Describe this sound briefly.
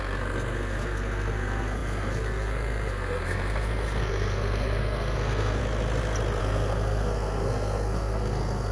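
Komatsu D31P bulldozer's diesel engine running steadily, mostly low-pitched.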